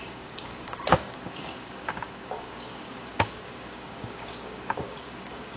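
Wooden spoon stirring a thick curry in an enamelled pot: soft wet squelching, with a few sharp knocks of the spoon against the pot, the loudest about a second in.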